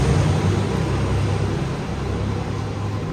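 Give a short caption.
A heavy vehicle passing close by.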